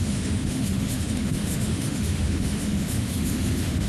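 Felt-tip marker writing on a whiteboard: a faint run of short strokes and scratches as letters are drawn.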